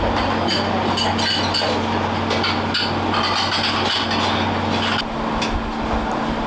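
Utensils and dishes clinking against each other in a commercial kitchen during tartar sauce preparation, many quick sharp clinks over a steady machine hum; a lower hum cuts off about five seconds in.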